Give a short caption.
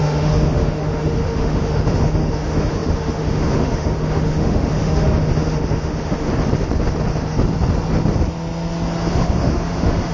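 Suzuki GSX-R750's inline-four engine running as the bike is ridden, with wind rushing over the microphone.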